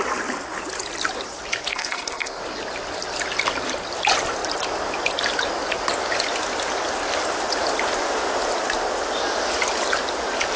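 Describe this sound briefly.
Lake water trickling and lapping gently around a person floating at the surface, with scattered small drips and splashes.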